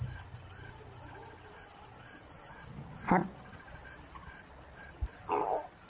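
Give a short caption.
Crickets chirping steadily in a fast, high pulsing trill.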